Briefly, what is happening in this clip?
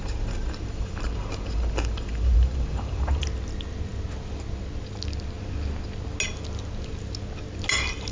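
Close-miked chewing and biting of mouthfuls of browned macaroni, with scattered sharp clicks.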